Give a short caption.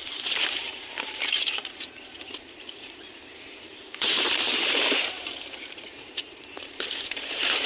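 Leaves and undergrowth rustling as someone pushes through wild taro plants.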